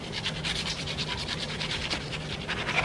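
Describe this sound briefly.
Rapid scratching strokes in two runs with a short break between them, over a faint steady hum.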